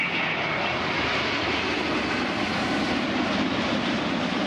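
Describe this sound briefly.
Boeing 787-8 Dreamliner's twin turbofan engines on landing.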